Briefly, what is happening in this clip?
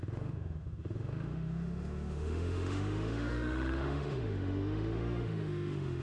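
Pit bike's small single-cylinder engine revving up and down as it is ridden hard over rough grassy ground, the pitch rising and falling again and again.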